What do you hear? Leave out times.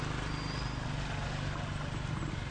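Low, steady engine hum of a motor vehicle over outdoor background noise.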